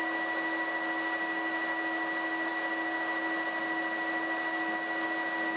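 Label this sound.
fume extractor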